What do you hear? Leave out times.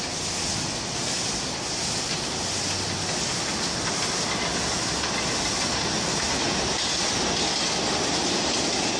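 New York City Subway R142 train running along the elevated track past the platform, its wheels clattering over the rail joints with some wheel squeal.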